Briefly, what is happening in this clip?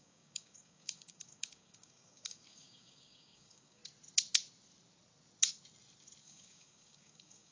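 Split firewood crackling as it burns.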